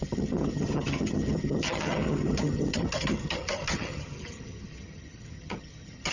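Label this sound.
pliers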